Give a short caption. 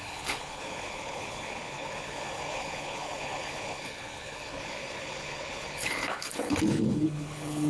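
Tools and phone parts handled on a repair bench: a single click early.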